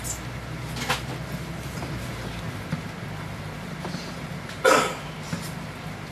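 Mercedes-Benz Citaro O530G articulated bus running, its engine a steady low drone heard from inside the cabin. The deepest rumble falls away a little before halfway through. There are a few light knocks, and a brief louder sound about four and a half seconds in.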